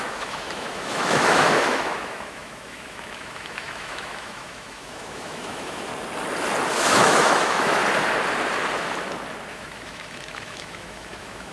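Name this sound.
waves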